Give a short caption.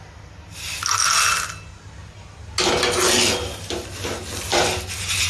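Salt-roasted peanuts and hot salt rattling in a steel wire-mesh spider strainer as it is scooped through the salt in a kadhai, the salt sifting back through the mesh, with clinks of the strainer against the pan. It comes in several separate bursts, one per scoop.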